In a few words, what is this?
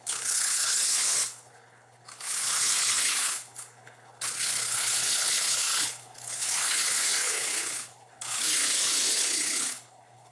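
disc sander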